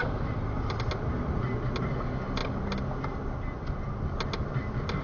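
Steady low hum of a vehicle running, heard from inside the cab, with about ten sharp clicks at irregular intervals.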